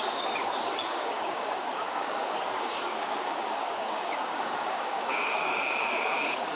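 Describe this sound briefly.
Steady outdoor background noise beside a reedy pond.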